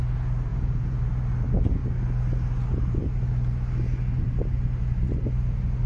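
A steady low engine hum that does not change, with soft, irregular thuds of footsteps on asphalt and light wind on the microphone.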